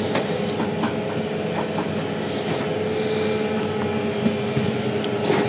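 A few light knife knocks on a wooden chopping board as sweet potato is diced, then diced sweet potato slid off the board into a stainless steel bowl, over a steady hum.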